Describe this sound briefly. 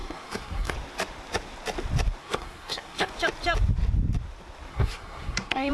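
Chef's knife chopping chilies on a plastic cutting board.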